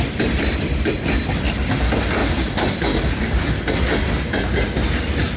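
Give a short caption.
Freight train of tank cars and open gondola wagons rolling past, wheels clattering over the rail joints in a steady rhythm.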